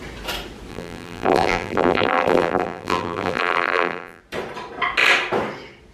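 A string of sharp metallic clinks and clatters as old nails are worked out of a pallet board with a hand tool and dropped into a tray of pulled nails.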